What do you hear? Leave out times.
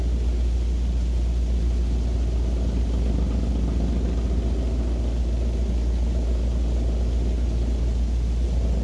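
Khokhar Harambha Deluxe 32x40 multicrop thresher running at working speed while bundles of dry crop are fed into its intake: a loud, steady mechanical drone, strongest in a deep low hum.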